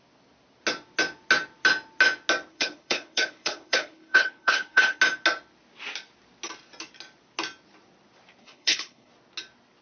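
Ball-peen hammer blows on hot steel bar held on an anvil, with a ringing note on each strike: a steady run of about sixteen blows at roughly three or four a second starting about half a second in, then a few lighter, irregular taps and knocks.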